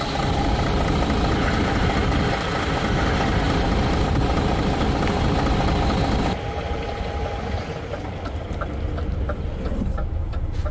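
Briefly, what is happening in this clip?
DAF XF 480's PACCAR MX-13 six-cylinder diesel idling.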